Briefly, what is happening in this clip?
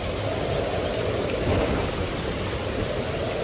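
Steady rain with a low thunder rumble beneath it.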